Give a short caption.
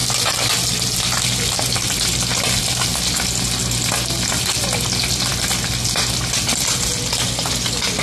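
Whole pond smelt frying in hot oil in a pan: a steady sizzle with frequent sharp crackles and pops, over a low steady hum.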